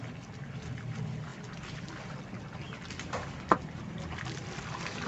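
Toyota Agya hatchback rolling slowly along a muddy, stony dirt track, its tyres splashing through puddles and crackling over loose stones. It grows slightly louder as it nears, with a sharp click about three and a half seconds in.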